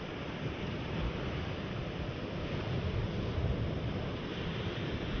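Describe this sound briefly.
Wind blowing across the microphone: a steady rushing noise with low buffeting.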